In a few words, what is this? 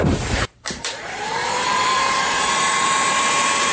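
heat gun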